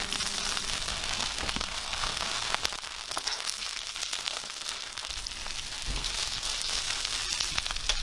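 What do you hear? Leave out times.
Meat sizzling on a hot stone slab over a wood fire: a steady frying hiss with many small pops and crackles.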